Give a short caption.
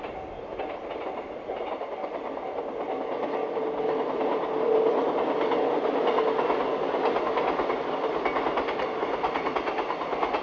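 381-series electric train running past, its wheels rumbling and clattering on the rails.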